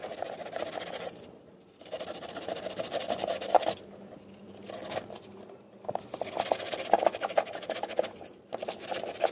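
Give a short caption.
Coarse sandpaper, rolled into a tube, rubbing back and forth along the rough edge of a cured fibreglass fairing. The scraping comes in runs of quick strokes broken by short pauses.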